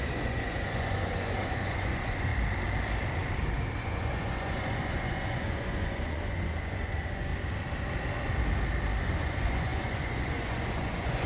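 KTM 790 Adventure R motorcycle's parallel-twin engine running at a steady pace while riding a gravel track, mixed with a constant rush of wind and tyre noise.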